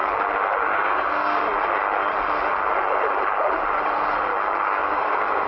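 Tecsun PL-368 portable receiver's speaker playing a weak shortwave AM signal on 2275 kHz: steady hiss and static with a faint voice barely showing through. The signal is a spurious image of Vatican Radio's 13830 kHz broadcast, which the owner thinks may come from the DSP chip's filtering not being right.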